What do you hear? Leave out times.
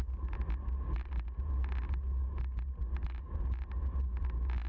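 Heavy rumble of wheels rolling fast over rough asphalt, with wind buffeting the microphone and frequent sharp clicks as the wheels cross cracks and bumps in the pavement.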